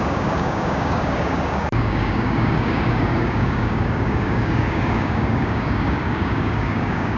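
Steady road traffic noise, a dense, continuous rumble, with a brief dropout just over one and a half seconds in.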